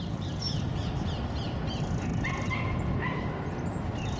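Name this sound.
bird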